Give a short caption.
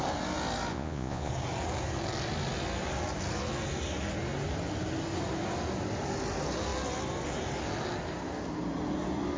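A pack of winged sprintcars racing on a dirt speedway oval: many engines running together in a loud, continuous roar, their pitch rising and falling as the cars go through the turns and past.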